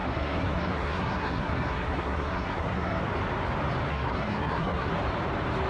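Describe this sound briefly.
Steady outdoor city background noise with a constant low rumble like distant traffic.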